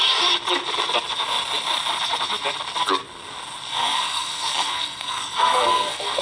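Tecsun R9012 portable receiver's speaker on the AM medium-wave band while being tuned across the dial: static and hiss with crackles, and brief fragments of station audio and voices coming and going.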